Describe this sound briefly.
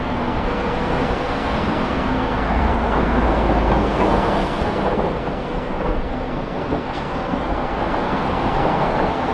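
Volvo ECR235E excavator's diesel engine and hydraulics working steadily as it digs and loads dirt and rocks into a Volvo A30G articulated dump truck, whose engine runs alongside. A few brief knocks come through over the steady machine noise.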